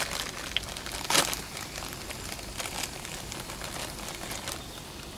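Plastic food packet crinkling and rustling as it is handled, with light clicks of cutlery and plates; a string of short rustles and clicks, the loudest about one and a half seconds in.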